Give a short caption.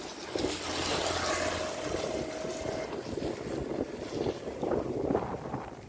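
Riding noise from a bicycle on wet pavement: tyres rolling and wind on the microphone.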